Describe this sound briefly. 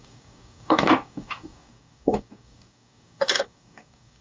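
Screwdriver and hands working on the plastic case and chassis of an old portable Sony TV during disassembly.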